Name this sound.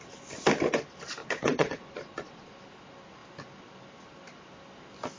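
paper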